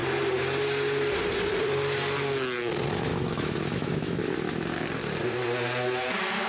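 Rally car engine driven hard through a corner, its note holding, dropping and rising again through gear changes. A little after five and a half seconds in, it gives way abruptly to another rally car's engine at a different, steady pitch.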